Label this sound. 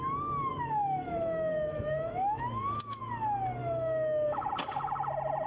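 siren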